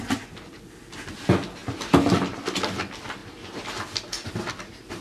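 Rummaging in a cardboard produce box: irregular rustling, scraping and knocks of cardboard and packaging as items are moved, loudest about two seconds in.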